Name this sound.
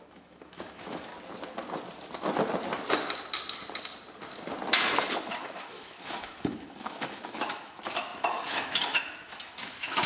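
snow chains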